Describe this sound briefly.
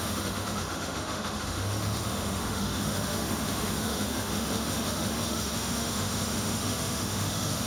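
Four-cylinder flathead engine of a 1972 International Harvester Farmall Cub idling steadily, cold, having just caught on a restart.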